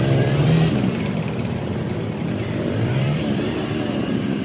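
Vehicle engine revving up twice as it pulls away in congested street traffic, over a steady background of road noise.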